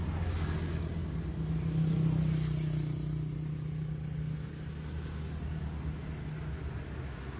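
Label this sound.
vehicle engine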